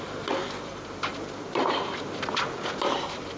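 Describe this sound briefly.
Tennis ball being hit back and forth on a clay court.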